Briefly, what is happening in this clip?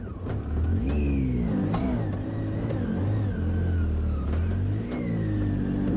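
Side-by-side UTV engine revving up and down in repeated short bursts while crawling over rocks, with occasional knocks from the tyres and chassis on stone.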